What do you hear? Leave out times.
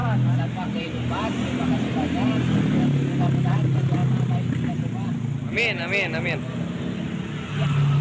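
Motorcycle engine running steadily close by, with people talking over it.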